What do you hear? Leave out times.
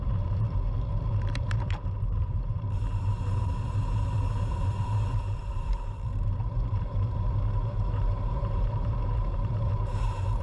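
Steady rumble of road vibration and wind on a bike-mounted GoPro action camera as a road bike rides uphill.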